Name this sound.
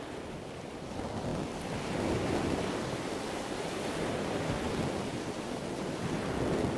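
ocean waves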